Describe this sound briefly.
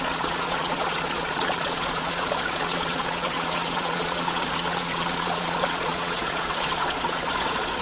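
Shallow forest creek trickling steadily over rocks and stones.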